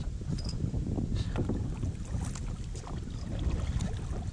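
Wind rumbling on the microphone while water laps against a kayak's hull, with scattered small splashes and clicks.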